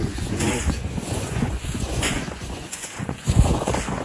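A man's voice says "Holy" at the start. After that comes uneven crunching of footsteps in snow, with wind buffeting the microphone.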